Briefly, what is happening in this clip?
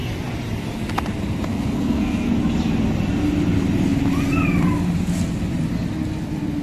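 BEML-built stainless-steel EMU local train running along the platform.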